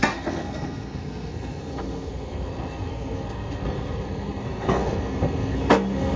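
Hidromek HMK220 excavator's engine and hydraulics running steadily while its VTN CI200 scrap shear cuts steel, with sharp metal snaps about a quarter second in, near five seconds, and a loudest one near six seconds as the jaws cut through.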